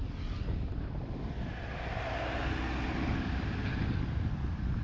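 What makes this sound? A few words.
wind noise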